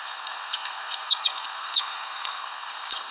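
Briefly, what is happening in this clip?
A tit pecking at a suet cylinder in a wire spiral feeder: irregular sharp taps and clicks in quick runs.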